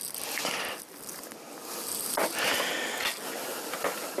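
Cardboard toy-kit box being handled and turned over: rustling and scraping with a few sharp taps, the loudest about two and a half seconds in.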